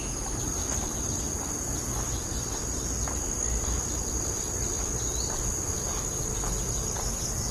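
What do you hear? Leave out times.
Insects shrilling in a steady high-pitched drone.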